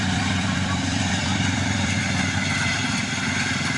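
A nearby engine running steadily with a fast, even putter; a stronger steady hum fades out about a second in.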